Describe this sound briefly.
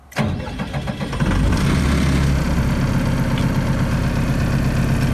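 A few faint clicks as the control panel buttons are pressed.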